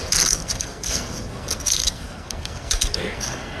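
Clay poker chips clicking together in a few short clattering bursts as a player handles his chip stack at the table.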